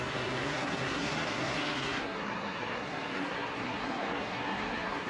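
City street traffic noise with a vehicle engine's low, steady hum that stops abruptly about one and a half seconds in, leaving the general roar of the street.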